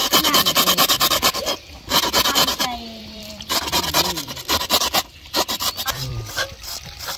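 Rapid, rough rasping strokes of hands scrubbing a wet piece of raw tripe with coarse meal over a metal bowl of water. The strokes thin out later, as a knife scrapes the tripe near the end.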